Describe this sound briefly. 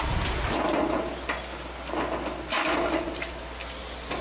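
Hands working the latch of a corrugated metal roll-up storage-unit door: light clicks.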